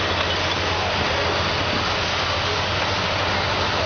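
A John Deere excavator runs steadily while its ALLU screening bucket works, with screened soil pouring out of the bucket onto a pile. The result is an even, unbroken mechanical noise over a constant low engine hum.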